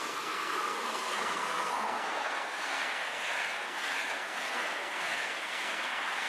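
InterCity train hauled by a class 101 electric locomotive passing close at speed: a loud rush of wheels on rail, with a clatter that repeats as each coach's wheelsets go by.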